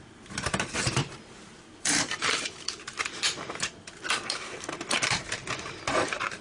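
Glued seams of the thin plastic casing of an HP CM03XL laptop battery pack cracking as it is pried apart by hand, with irregular clicks and scrapes that come thicker after about two seconds.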